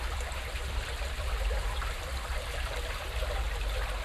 refrath, stadtpark, holzbrücke - refrath, stadtpark, unter holzbrücke
morgens an kleinem bach unter holzbrücke, das gluckern und plätschern des wassers ein fussgänger überquert die brücke
soundmap nrw - social ambiences - sound in public spaces - in & outdoor nearfield recordings